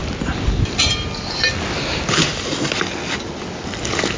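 Metal camping cook pot and its lid being handled off a gas stove after the boil: several short sharp clinks and taps, one with a brief metallic ring.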